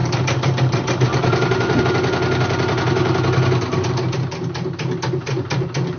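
CNY portable embroidery machine stitching: a rapid, even run of needle clicks over the steady hum of its motor.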